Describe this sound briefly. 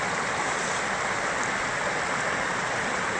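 Small mountain stream rushing steadily over rocks and little cascades, with a few faint clicks.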